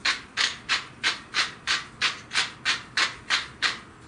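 Wooden salt mill being twisted over a saucepan, grinding salt in even strokes about three a second. The strokes stop shortly before the end.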